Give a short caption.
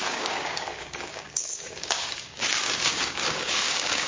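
Plastic carrier bag and packing tape crinkling and rustling as the bag is handled and pulled open by hand.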